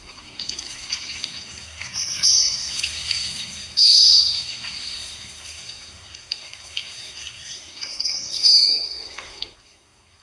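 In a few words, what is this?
frying oil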